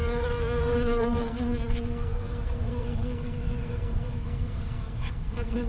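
Honeybee buzzing in flight between strawberry flowers, close to the microphone: a steady, clearly pitched wing hum, loudest in the first two seconds, then fainter.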